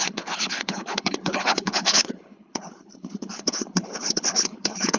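Stylus scratching rapidly across a tablet surface in short strokes as words are handwritten, pausing briefly a little over two seconds in before the writing resumes.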